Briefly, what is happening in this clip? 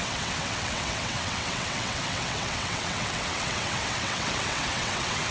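Plaza fountain's rows of water jets spraying up and splashing back into the basin: a steady rush of falling water.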